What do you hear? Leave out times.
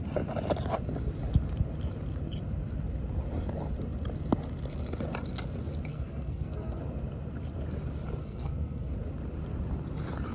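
Dogs rolling and scuffling in snow on their leashes.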